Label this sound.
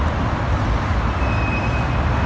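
vehicle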